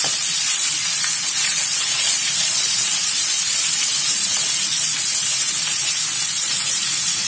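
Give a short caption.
Chicken pieces sizzling in hot oil in an iron wok as they are stir-fried, with a few short knocks of the spatula against the wok.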